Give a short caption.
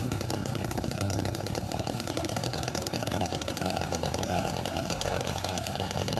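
49cc two-stroke bicycle engine kit idling fast and steadily.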